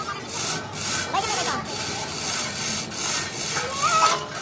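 Repeated scraping or rasping strokes, about two a second, like a hand saw or file working, with voices in the background.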